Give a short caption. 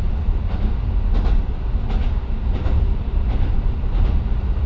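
Interior running sound of a JR Kyushu KiHa 125 diesel railcar (Niigata Tekko, DMF13HZ engine) under way: a steady, heavy low rumble with many sharp clicks from the wheels on the track.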